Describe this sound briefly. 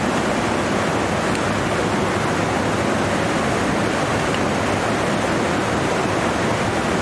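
Waterfall rushing: a steady, even sound of falling water that does not change.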